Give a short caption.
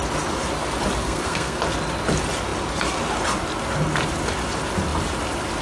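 Mutton and spices sizzling in a hot pan as they are stirred with a wooden spatula, a steady hiss with scattered light clicks and crackles. The meat is being dry-roasted with its spices, before any oil goes in.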